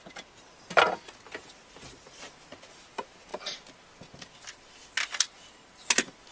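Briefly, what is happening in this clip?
Scattered sharp clicks and knocks from handling tools and timber during carpentry work, irregularly spaced.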